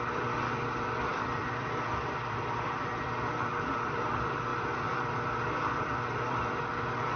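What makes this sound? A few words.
electric mixer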